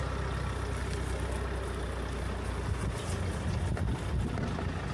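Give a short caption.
Safari game-drive vehicle's engine idling with a steady low hum.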